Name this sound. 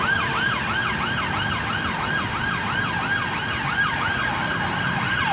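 siren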